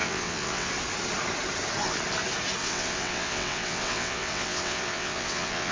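Water boiling steadily in a large steel pot, a continuous bubbling hiss with a few faint ticks.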